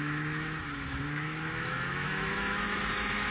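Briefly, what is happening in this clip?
Ski-Doo 800 two-stroke snowmobile engine heard from on board.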